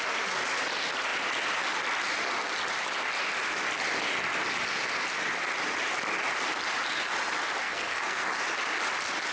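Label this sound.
audience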